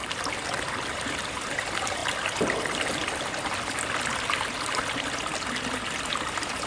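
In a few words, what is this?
stream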